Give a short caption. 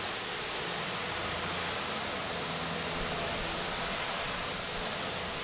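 A steady, even hiss.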